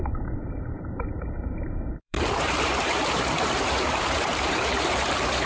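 Creek water running in a steady, even rush, coming in after an abrupt cut about one and a half seconds in. Before the cut there is only a muffled low rumble with a few faint clicks.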